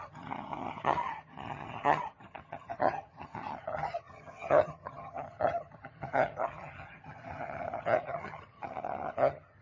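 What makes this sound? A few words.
dog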